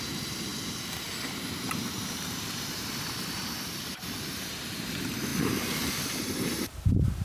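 Steady hiss of a gas-cartridge camping stove burner running under a pot, with a faint click about one and a half seconds in.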